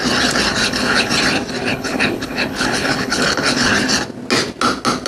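A spoon stirring pancake batter in a bowl: a continuous scraping swish as the flour is worked in. About four seconds in, it turns to quick strokes knocking against the bowl, about five a second.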